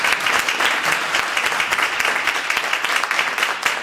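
An audience applauding steadily, slowly dying down.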